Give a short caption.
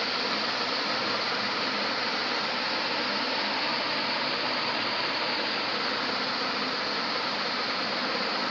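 Steady, even hiss of room background noise.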